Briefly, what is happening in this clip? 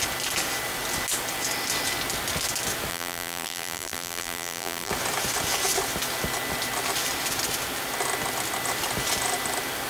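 Sheet of origami colour paper being creased and pinched into shape by fingers: light crinkling and rustling with scattered crisp clicks as folds snap flat.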